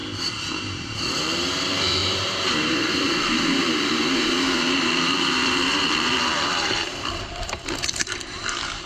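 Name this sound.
motorcycle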